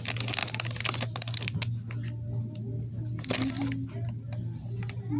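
Rustling and crinkling in a quick run of short crackles, over a steady low hum.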